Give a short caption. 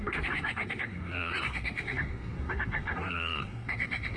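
Frogs calling over and over.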